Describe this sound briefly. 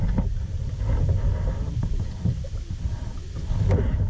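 Low rumbling wind noise on the camera microphone, with scattered knocks and rustles from a kayak and a logjam as a man climbs out onto the logs.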